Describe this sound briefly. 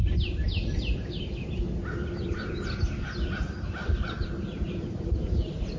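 Songbirds singing in woodland: many quick, downward-sliding chirps.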